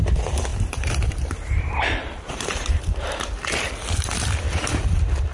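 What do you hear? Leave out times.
Footsteps crunching over dry pine needles and twigs on a forest floor, with many small snaps and crackles of breaking twigs.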